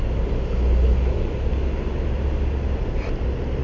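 Road traffic rumbling steadily, swelling a little about a second in.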